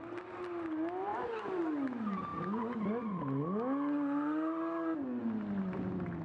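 Stunt motorcycle engine revved hard and repeatedly: the pitch climbs, falls and wobbles, climbs again and holds high for about a second, then drops back about four and a half seconds in.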